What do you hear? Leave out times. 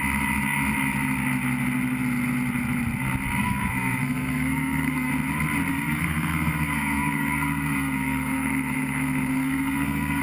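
FPV tricopter's electric motors and propellers, heard from on board: a steady motor whine whose pitch wavers a little as the throttle changes.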